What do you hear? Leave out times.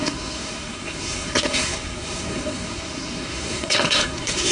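Metal utensil clinking against a speckled blue enamel plate as fried chicken nuggets are set down on it.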